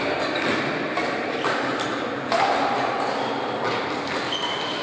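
Badminton rally: several sharp racket-on-shuttlecock hits and quick footsteps, with brief high squeaks of sports shoes on the court floor, echoing in a large gym hall.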